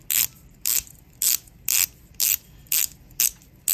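The 120-click rotating diving bezel of an Omega Seamaster Diver 300M GMT Chronograph being turned in short steps. It gives eight short bursts of ratcheting clicks, about two a second.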